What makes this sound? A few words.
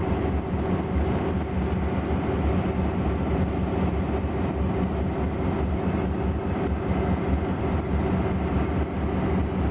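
diesel locomotive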